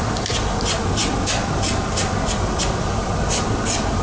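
Foam brush spreading decoupage over a glittered acrylic keychain blank: faint, quick brushing strokes, about three a second.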